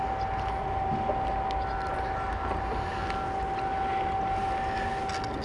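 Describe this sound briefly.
Steady low rumble of city traffic with a constant even hum running under it.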